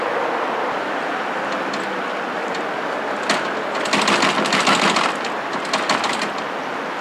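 A glass entrance door shaken by its handle, making quick metallic rattling clicks in a main burst about three and a half seconds in and a shorter one about five and a half seconds in, over a steady background hiss.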